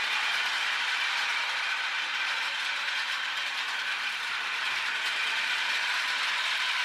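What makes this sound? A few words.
toy train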